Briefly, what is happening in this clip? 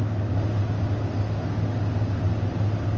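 Harig Super 612 surface grinder table being hand-cranked, its table cable drive turning the cable on its drum.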